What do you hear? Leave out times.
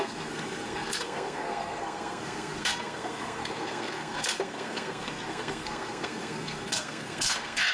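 Sharp knocks and clatter of a glass bowl on a hard floor over a steady hiss.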